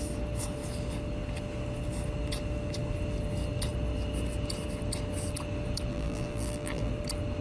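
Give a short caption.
Close-up eating sounds of a cooked mini octopus being pulled apart with the fingers and chewed.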